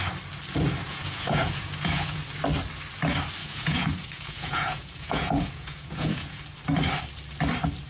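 Egg fried rice sizzling in a non-stick frying pan as it is stirred and tossed with utensils, mixing the soy sauce through. Utensils scrape through the rice and pan in repeated strokes, roughly one or two a second, over the steady frying hiss.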